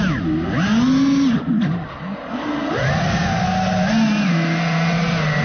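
Brushless motors of a 5-inch FPV quadcopter (TBS Grinder V2 2207 1850kv on 6S) whining as they are throttled in flight, heard close up from the onboard camera. The pitch keeps rising and falling with throttle, dipping and going quieter for a moment about one and a half seconds in.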